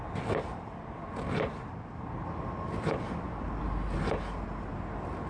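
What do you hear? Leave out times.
Kitchen knife slicing a peeled eggplant into rounds on a plastic cutting board.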